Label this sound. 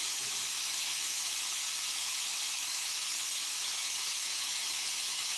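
steam locomotive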